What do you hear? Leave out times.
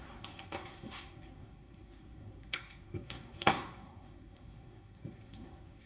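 Rustling of conifer sprigs being handled and pushed into the arrangement, with a few short sharp clicks.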